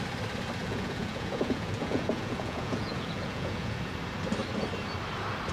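DB Intercity passenger coaches rolling past on the track: a steady rumble of wheels on rail with scattered short clicks and knocks, the loudest a little under two and a half seconds in.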